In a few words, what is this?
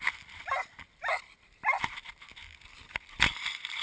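dog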